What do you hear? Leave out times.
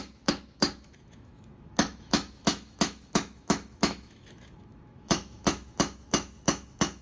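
Hammer striking a mason's chisel held on a paving stone.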